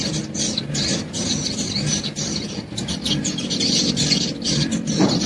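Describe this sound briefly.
Swiftlets twittering: a rapid, continuous stream of short high chirps, with a low steady hum underneath.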